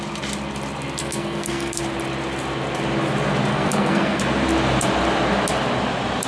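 A motor vehicle's engine hums, then a broad rush of noise swells through the second half as the vehicle passes. Sharp clicks and taps of stiff reed stalks being woven into a basket are heard throughout.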